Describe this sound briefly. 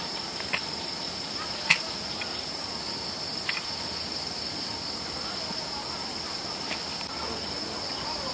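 Steady high-pitched insect chorus, with a few sharp snaps over it.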